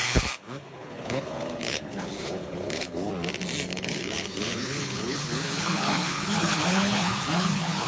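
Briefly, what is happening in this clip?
Several motocross dirt bikes racing, their engines revving up and down and overlapping one another.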